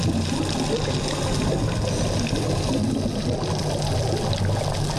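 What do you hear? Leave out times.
Underwater sound picked up by a camcorder in a dive housing: a steady low drone with bubbling from scuba divers' exhaled air and a few sharp clicks.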